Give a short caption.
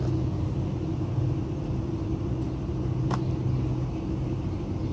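Steady low hum of an idling vehicle engine, with a few faint clicks over it.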